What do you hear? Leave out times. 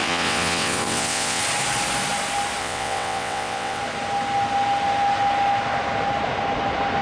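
ATR 72-600 turboprop airliner's two Pratt & Whitney PW127 engines and propellers during landing.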